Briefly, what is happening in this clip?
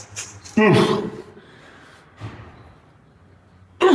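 A man's loud effort grunts while lifting dumbbells.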